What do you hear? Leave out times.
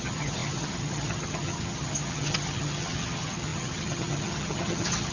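Silkie chickens clucking as they forage, with scattered short scratches and rustles in dry leaf litter. A steady low hum and a thin, steady high whine run underneath.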